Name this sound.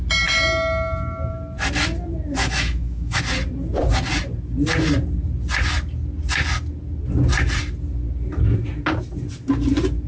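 knife chopping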